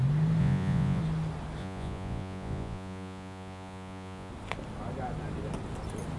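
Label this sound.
car engine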